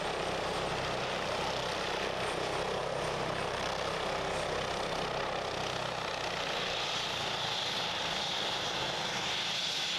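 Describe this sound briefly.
Airbus BK 117 D3 (H145) helicopter running on the ground after landing, with its twin turboshaft engines and main rotor turning: a loud, steady rotor and turbine noise.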